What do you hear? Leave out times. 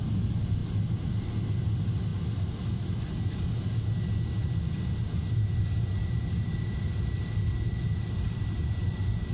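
Cessna Grand Caravan 208B's Pratt & Whitney PT6A turboprop and propeller, heard from inside the cabin while the plane rolls on the ground after landing. It is a steady, loud drone with a thin, steady high whine over it.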